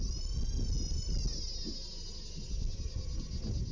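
An engine running loudly: a deep rumble under a high whine that slides down in pitch about one and a half seconds in. It starts abruptly.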